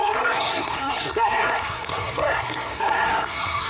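Several high-pitched young girls' voices calling and shouting over one another, no single clear voice.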